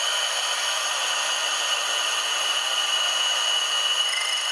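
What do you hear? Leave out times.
Electric motor spinning a diamond cup wheel while a homemade scraper is sharpened against its face: a steady whine and grinding hiss.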